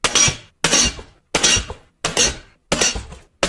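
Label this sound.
impacts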